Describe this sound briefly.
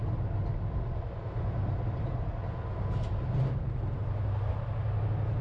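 Semi-truck diesel engine heard from inside the cab while driving, a steady low drone.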